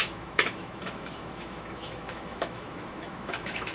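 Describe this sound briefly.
Bamboo parts of a laptop desk clicking and knocking as hands handle and fit the tilting top's wooden support arm: scattered sharp taps throughout.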